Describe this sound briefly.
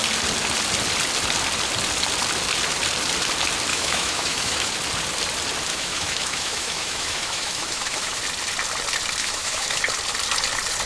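Falling water: a steady hiss with many small, sharp drop impacts pattering throughout.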